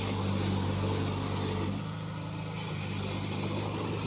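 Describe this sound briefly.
Heavy diesel engine of earthmoving machinery running steadily, its pitch stepping up or down a few times.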